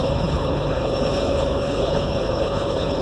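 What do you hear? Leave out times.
Passenger coach of an Indian express train running on the track, heard from inside the compartment: a steady rumble with a constant hum and a few sharp clicks.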